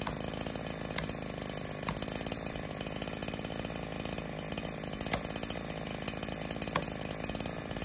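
A chainsaw running steadily while cutting into a tree trunk, with a few sharp ticks over the engine. It cuts off suddenly near the end.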